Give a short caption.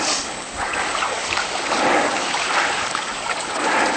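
Water sloshing around a person's legs as they wade through shallow river water, a soft swish with each step, over the steady rush of the river.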